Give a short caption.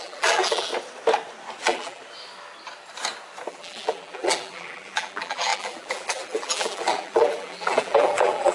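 Irregular metallic clicks and clinks of a socket wrench and loose hardware while the air intake duct is unbolted from the throttle body in a car engine bay. The clicks come in scattered bunches.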